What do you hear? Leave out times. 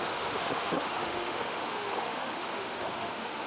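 Street ambience on a cobbled old-town street.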